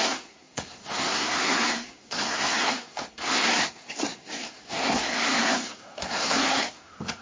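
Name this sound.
scraping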